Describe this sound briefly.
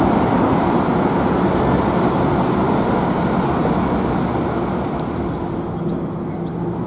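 Old electric freight tram cars towing a Ganz underground train along tram tracks.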